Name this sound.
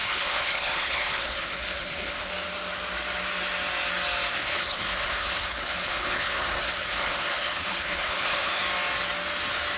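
grass trimmer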